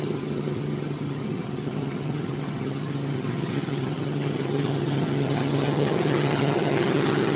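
A motor vehicle's engine running with a steady low hum, growing louder toward the end as it draws near.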